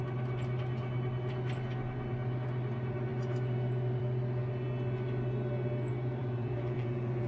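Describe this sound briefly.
Hagie STS12 self-propelled sprayer running steadily at work, heard inside the cab: a constant low drone with steady higher tones above it and a few faint clicks.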